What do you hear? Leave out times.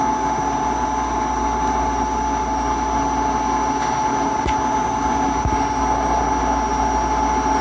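Steady low background hum with faint constant whining tones, broken by a few sharp clicks.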